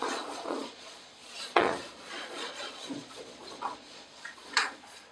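Whiteboard duster rubbing across a whiteboard in repeated wiping strokes as the board is erased, with a sharp knock about two seconds in.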